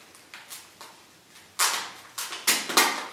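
Wrapping paper crinkling and rustling as a parcel is unwrapped by hand, in several quick, irregular bursts in the second half after a quiet start.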